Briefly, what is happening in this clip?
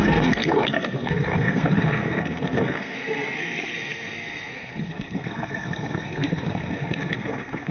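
Scuba diver breathing through a regulator underwater. A short hiss comes on each inhale.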